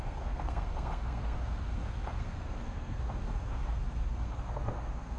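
A vehicle driving slowly over a gravel driveway: a steady low rumble from the engine and tyres, with scattered small ticks of gravel under the wheels.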